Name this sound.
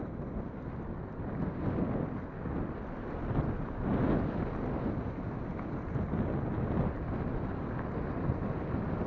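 wind noise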